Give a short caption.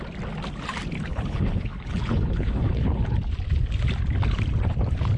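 Wind buffeting the microphone of a kayak-mounted camera, over water sloshing and splashing against a paddled kayak's hull in irregular small splashes.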